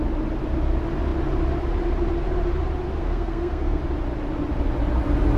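Steady low wind noise, growing louder near the end.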